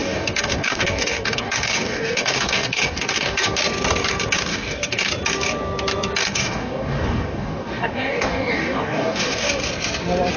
Two girls and a guy at the ticket vending machine on a station platform, trying to figure out what option is the right one for a 1-day ticket ("Tageskarte"). [I used the Hi-MD-recorder Sony MZ-NH900 with external microphone Beyerdynamic MCE 82]